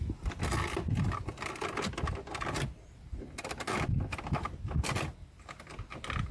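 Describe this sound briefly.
Irregular clicks, knocks and rattles of hands working on a car's plastic dashboard trim, prying at and pulling caps and plugs around the head unit.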